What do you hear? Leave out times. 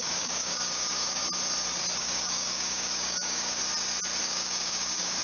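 Portable band sawmill running steadily, its engine-driven band blade cutting lengthwise through a log as the saw head is pushed along it.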